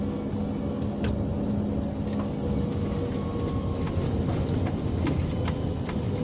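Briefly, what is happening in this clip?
Inside the cab of a Scania G460 truck under way: its 13-litre straight-six diesel runs steadily under a constant rumble of tyres on a wet road.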